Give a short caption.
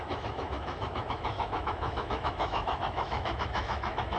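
Steady mechanical running noise with a fast, even pulse, continuous throughout.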